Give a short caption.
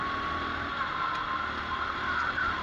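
Racing kart engine running at race pace, heard from the kart's own onboard camera, its pitch climbing as the kart accelerates and dropping as it slows for corners, with a few brief louder surges.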